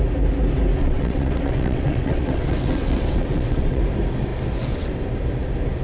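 Train running by: a steady low rumble, with a stretch of hissing from about two to four and a half seconds in.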